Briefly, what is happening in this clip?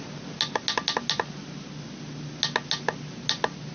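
Buttons on a handheld oscilloscope being pressed over and over to step its timebase.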